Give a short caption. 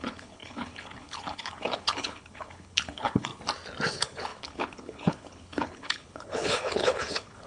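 Close-up chewing of octopus and noodles: many small wet crunches and mouth clicks.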